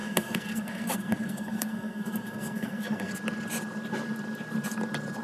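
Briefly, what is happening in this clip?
Apple Pencil tip tapping and sliding on an iPad's glass screen while writing, a string of faint, irregular clicks over a low steady hum.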